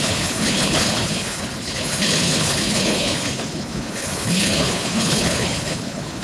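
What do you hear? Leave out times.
Enclosed autorack freight cars rolling past, their steel wheels clattering on the rails.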